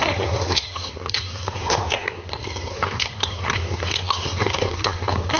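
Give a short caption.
Close-miked chewing and crunching of rice with crispy fried bits eaten by hand, full of sharp crackles and wet mouth clicks.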